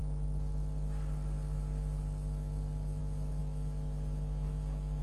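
Steady mains hum with a stack of unchanging tones above it and a faint hiss.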